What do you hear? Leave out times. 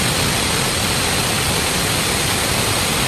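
Large vertical band saw running and ripping a bark-covered log lengthwise: a steady, loud sawing noise with a faint high tone over it.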